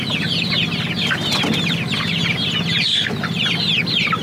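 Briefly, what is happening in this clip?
A flock of young Jawa super (joper) crossbred chickens calling continuously, many high-pitched overlapping peeps and clucks.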